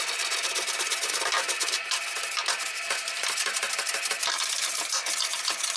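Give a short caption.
Scrubbing plastic dish-rack parts with a small detergent-soaked brush at a stainless steel sink, with tap water running and splashing. Brush scraping alternates with short clicks and knocks of plastic against the sink.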